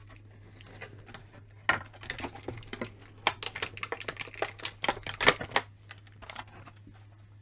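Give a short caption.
Stiff clear plastic packaging crinkling and clicking in the hands as an action figure is worked out of its blister tray and wrappings.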